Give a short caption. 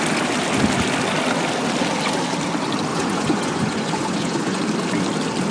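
Paddy water pouring steadily over the pressed-down plate of an improved paddy water gate and running out through its drain pipe: the paddy being drained.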